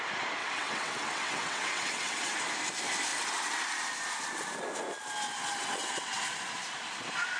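Airbus A320 airliner's jet engines running on approach and landing: a loud, steady roar with a whine that slowly falls in pitch as the aircraft passes close by.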